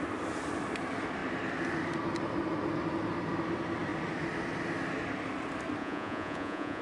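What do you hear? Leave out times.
Steady road and engine noise of a moving car, heard inside the cabin.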